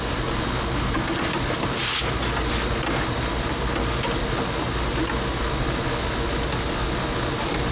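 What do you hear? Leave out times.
A steady low machine hum, with scattered clicks and knocks of metal parts and cables being handled on an opened window air conditioner.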